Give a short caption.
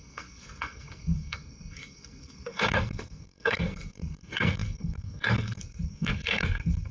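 Ratchet wrench working the nuts on a VW Type 1 engine case. A few scattered clicks come first.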